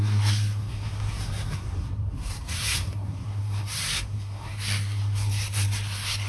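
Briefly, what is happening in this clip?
A cloth rubbed back and forth along a wooden axe handle, working in wood oil, in repeated scratchy strokes over a steady low hum.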